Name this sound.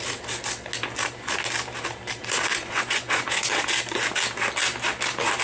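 scissors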